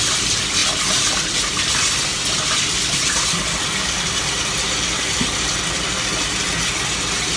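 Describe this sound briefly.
Kitchen sink tap running steadily while hands are washed under it.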